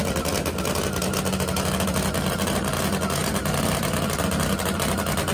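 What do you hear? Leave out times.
Top Fuel nitro drag motorcycle engine idling steadily, a deep even note with no revving.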